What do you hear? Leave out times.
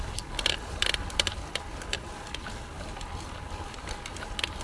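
Bicycle rolling along a paved path: a low, steady rumble of tyres and wind, with many small irregular clicks and ticks from the bike.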